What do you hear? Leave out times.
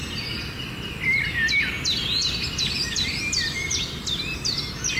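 Several songbirds calling and singing at once, a dense, overlapping chorus of quick chirps and short down-slurred notes, over a faint steady low rumble.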